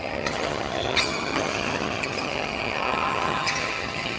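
Badminton being played in a large indoor hall: several sharp racket hits on the shuttlecock and short squeaks of shoes on the court floor, echoing in the hall.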